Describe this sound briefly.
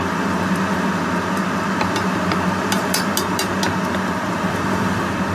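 A wooden spatula stirring glass noodles and shrimps in a frying pan of simmering sauce, over a steady hiss.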